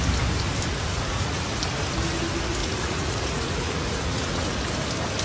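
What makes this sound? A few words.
rain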